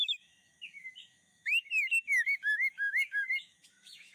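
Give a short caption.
Black-breasted oriental magpie-robin singing.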